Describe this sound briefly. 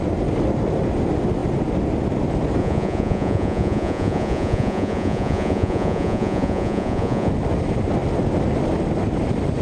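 Short-track stock car engine running at racing speed from onboard, mixed with heavy wind and road noise. Its pitch sinks and rises slowly as the car works round the track.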